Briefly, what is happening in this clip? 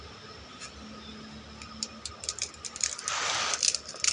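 Footsteps and rustling through forest undergrowth: leaves and ferns brushing and twigs crackling as a person pushes through.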